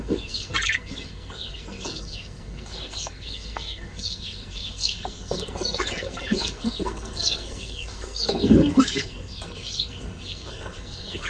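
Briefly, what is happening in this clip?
Budgerigars chattering and warbling: a steady stream of short, high chirps, with a few lower, louder sounds mixed in.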